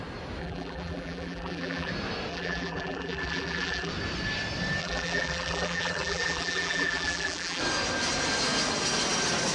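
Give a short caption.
Boeing 767-300 twin-jet airliner on final approach flying low overhead.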